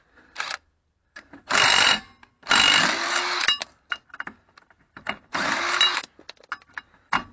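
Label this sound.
impact wrench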